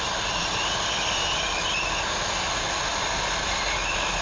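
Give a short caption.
Handheld hot air rework gun blowing steadily, a constant rushing of fan and air, as it heats the flight controller's CPU to desolder it from the board.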